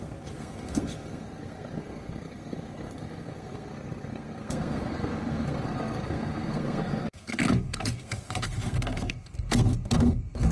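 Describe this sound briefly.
Butane cartridge torch burning with a steady roaring hiss.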